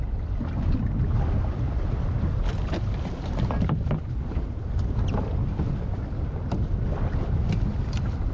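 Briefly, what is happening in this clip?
Wind buffeting the microphone and sea water moving around a small fishing boat at sea: a steady heavy rumble, with scattered short sharp clicks and knocks.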